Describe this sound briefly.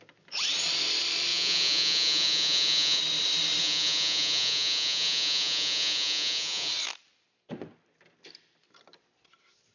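Cordless drill boring a dowel hole through a doweling jig into the edge of a wooden board.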